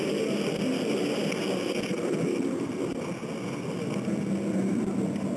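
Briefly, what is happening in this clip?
H0-scale model train running along the track, heard up close from a camera riding on it: a steady drone of motor and gearing.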